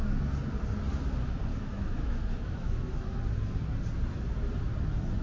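Steady low rumble of city road traffic, with no single event standing out.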